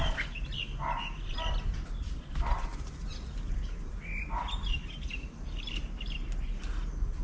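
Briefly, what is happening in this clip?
Assorted birds chirping and calling in short, scattered notes.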